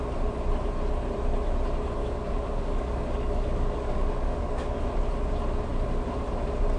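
Steady mechanical hum and water rush of a reef aquarium's running pumps and circulating water.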